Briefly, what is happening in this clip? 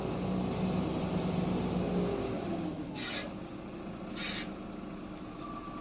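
Cabin sound of a Heuliez GX 427 articulated diesel bus: the engine drones.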